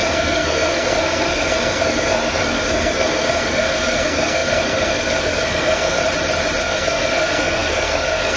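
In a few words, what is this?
belt grinder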